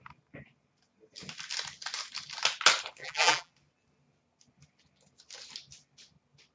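Crinkling and rustling as trading cards and their packaging are handled, in a burst of about two seconds starting one and a half seconds in, then briefly again near six seconds, with small clicks in between.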